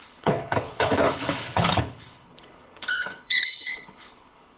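A food drawer clattering as it is pushed into a Ninja dual-drawer air fryer. About three seconds in, the air fryer's control panel gives a short beep and then a longer one as it is set.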